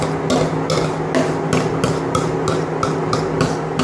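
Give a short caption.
A whisk scraping and tapping against a bowl as thick flan custard is scraped out into a saucepan.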